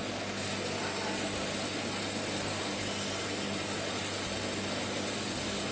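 Coffee roaster running with green coffee beans churning in its stainless steel bowl: a steady motor hum under the even hiss of the tumbling beans.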